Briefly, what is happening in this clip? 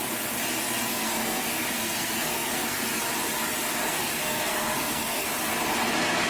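Vertical band sawmill running steadily as its blade saws lengthwise through a log.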